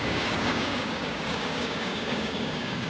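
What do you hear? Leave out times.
Jet airliner engines running with a steady roar. Early on a high whine falls slowly in pitch as an Airbus A330-200 moves on the runway.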